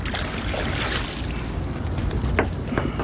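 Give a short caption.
Water splashing as a summer flounder is scooped into a landing net beside a boat, over a steady low rumble.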